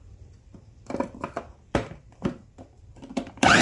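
Hard plastic clicks and knocks as the lid and motor head of a Mitochiba electric mini chopper are fitted onto its bowl, then near the end the chopper's motor starts suddenly with a loud steady whir, blending tomatoes.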